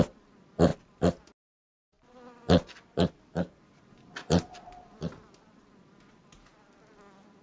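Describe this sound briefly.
Piglet sounds.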